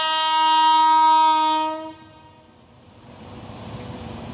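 Indian Railways electric locomotive's horn sounding one long blast of about two seconds that cuts off. It is followed by the rumble of the approaching train, building up.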